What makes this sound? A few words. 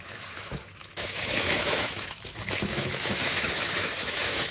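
packing wrap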